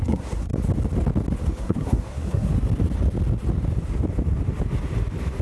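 Heavy wind buffeting a microphone held outside a moving passenger train coach, over the low rumble of the coach running along the track.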